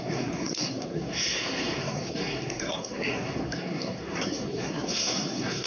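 Chocolate being chewed close to the microphone: soft, wet chewing and mouth sounds, with one sharp click about a second in.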